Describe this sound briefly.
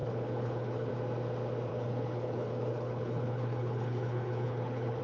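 Metal lathe running steadily, its motor and gear head humming at one even pitch with the chuck spinning a hardened steel axle shaft.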